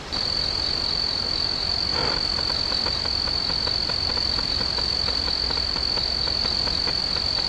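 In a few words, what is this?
insect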